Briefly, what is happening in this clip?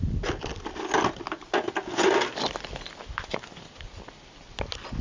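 Footsteps crunching irregularly over gravel and broken concrete debris, with scattered sharp crackles and knocks.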